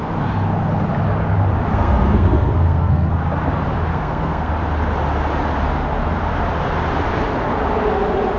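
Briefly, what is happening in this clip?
Street traffic going by.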